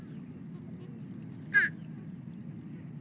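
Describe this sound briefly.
Fish crow calling from a recording.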